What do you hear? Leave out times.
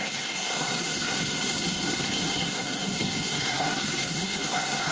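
2-inch-scale Ransomes compound traction engine model in steam, hissing steadily.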